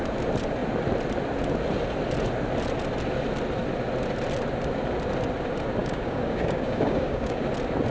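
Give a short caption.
Steady road and engine noise of a car being driven, heard from inside its cabin through a small camera microphone.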